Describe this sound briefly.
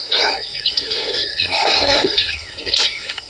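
Birds chirping in short hooked calls over a steady high insect drone.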